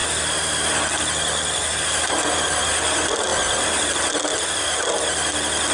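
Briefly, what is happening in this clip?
Cordless drill spinning a paint-stripping attachment against the rusty steel of a car body panel, a continuous harsh scraping with the motor's hum underneath.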